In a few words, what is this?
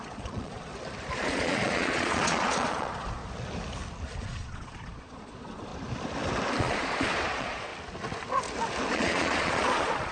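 wind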